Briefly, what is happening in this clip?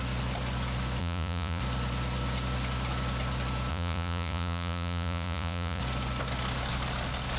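Avro Shackleton's Rolls-Royce Griffon piston engines running on the ground after start-up, a loud low drone.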